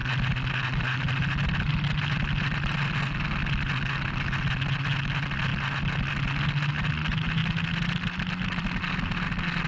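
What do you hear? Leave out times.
Suzuki GS1200SS's inline-four engine racing on track, heard from on the bike.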